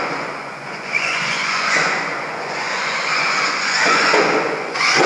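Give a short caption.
Radio-controlled stadium truck running on a dirt track: a whine that rises and falls with throttle over a haze of tyre noise.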